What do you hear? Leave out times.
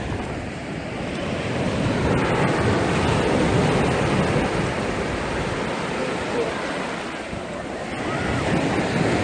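Small sea waves breaking and washing up a sandy beach.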